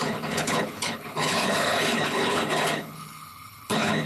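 A metal spoon scraping with a rough, rasping sound for about three seconds, then a short knock about four seconds in.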